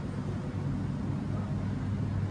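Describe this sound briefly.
Steady room noise of a large, busy indoor hall: a low hum under an even hiss, with no distinct events.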